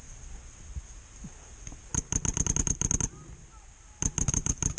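Paintball marker fired in two rapid bursts of about a dozen shots each, roughly ten shots a second, with a pause of about a second between the bursts.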